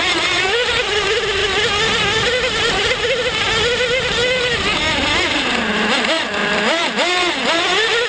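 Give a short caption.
Small two-stroke nitro engine of a Traxxas T-Maxx RC truck running at high revs as the truck drives, its whine rising and falling with the throttle.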